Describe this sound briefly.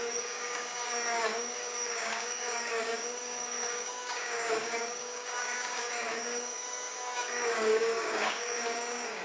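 Electric stick blender puréeing cooked carrots and potatoes in broth in a pot.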